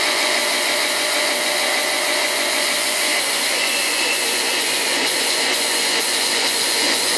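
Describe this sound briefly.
Loud techno over a club sound system, in a breakdown with the kick and bass filtered out.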